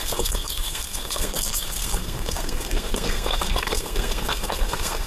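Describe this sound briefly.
A person chewing a mouthful of enoki mushrooms in spicy red sauce, close to a clip-on microphone: a long run of small, irregular mouth clicks.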